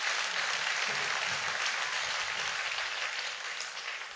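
Audience applauding, a dense steady clapping that starts to die away near the end.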